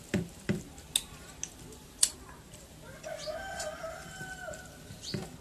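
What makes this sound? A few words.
rooster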